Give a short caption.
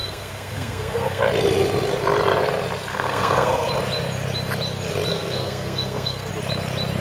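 Tigers growling while mating.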